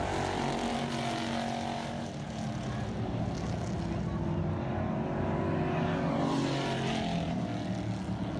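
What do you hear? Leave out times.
Race car engines running laps around a short oval track, their pitch rising and falling as the cars go round.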